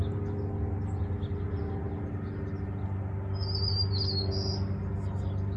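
A small bird's short chirping trill about three and a half seconds in, over a steady low hum.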